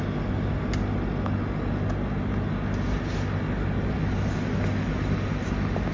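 A steady low hum, with a few faint light clicks from small screws being fitted into a laptop logic board.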